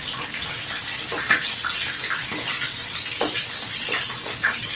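Whole egg-coated tilapia deep-frying in a pan of hot oil: a steady sizzle with many small crackles and pops as the oil bubbles around the fish.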